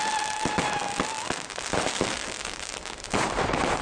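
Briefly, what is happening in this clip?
A linked compound of firework batteries firing continuously.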